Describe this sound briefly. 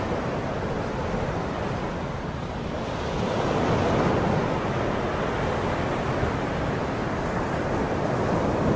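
Small waves breaking and washing up on a sandy beach.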